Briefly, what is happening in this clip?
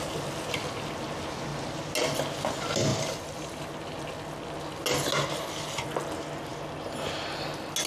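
Steel spoon scraping and clinking against a steel pot and a kadhai as cooked chicken curry is spooned from one into the other.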